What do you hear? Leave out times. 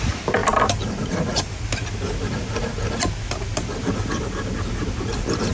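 Steel kitchen knife being sharpened on the unglazed foot ring of an upturned ceramic bowl: short, irregular rasping scrapes.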